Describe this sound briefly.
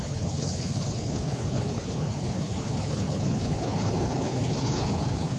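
Steady low rumble with a hiss of outdoor background noise, unchanging throughout.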